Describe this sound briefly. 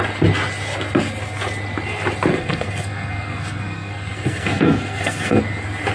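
Bread dough being mixed and kneaded by hand in a plastic bowl: irregular soft thumps and squishes as the dough is pressed against the bowl.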